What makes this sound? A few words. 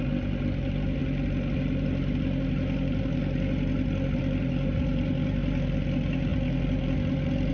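motorcycle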